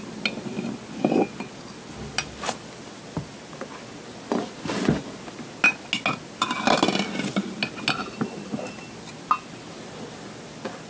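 Metal spoon clinking and tapping against glass mason jars of water as eggs are scooped out: irregular light clinks, busiest around the middle, a few with a short glassy ring.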